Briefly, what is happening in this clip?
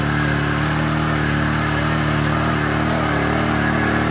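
Can-Am Outlander ATV engine running steadily under load as the quad pushes through deep water, slowly getting louder as it comes closer.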